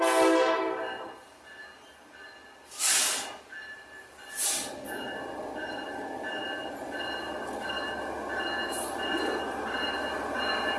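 A short horn blast from a Kansas City Southern ES44AC diesel locomotive, followed by two brief hisses. Then the steady rumble of the two locomotives as they roll past, growing slowly louder.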